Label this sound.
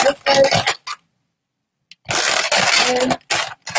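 balloon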